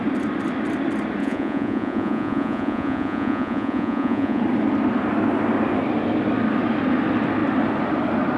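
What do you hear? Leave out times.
Boeing 777F freighter's GE90 turbofan engines running at low thrust as the jet rolls past after landing.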